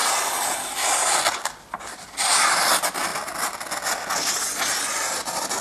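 A freshly sharpened knife push-cutting through a sheet of printer paper, with the dry rasp of the blade parting the paper and the sheet rustling. It comes in two long drawn-out cuts with a short break about one and a half seconds in. This is a push cut with no sawing, the test of a very sharp edge.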